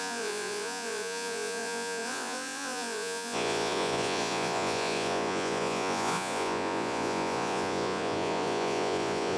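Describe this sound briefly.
Petrol chainsaw running at high revs while cutting through a tree trunk.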